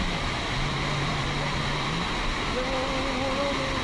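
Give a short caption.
Steady rush of a waterfall: Dunn's River Falls cascading over rock terraces, with faint voices underneath.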